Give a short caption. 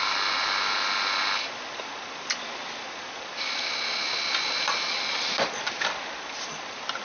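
Atari 1050 floppy disk drive powered up with its case open: a click as it switches on.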